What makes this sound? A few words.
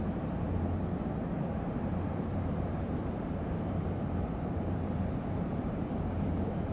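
ship engine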